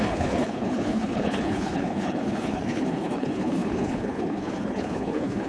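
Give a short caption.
Several trams running in turn along street track: the steady rumble of steel wheels on the rails.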